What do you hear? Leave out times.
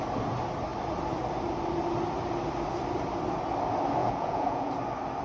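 Inside an SMRT C151B metro car running in a tunnel.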